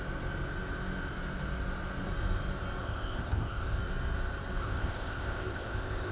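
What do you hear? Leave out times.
Can-Am Commander 1000's V-twin engine running steadily under way, with drivetrain and trail noise, heard from inside the cab behind a full windshield.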